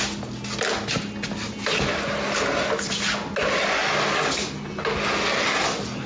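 Wooden pallet loaded with an engine block being shoved and turned on a concrete floor: wood scraping and grating on concrete, with several sharp knocks, the loudest about halfway through.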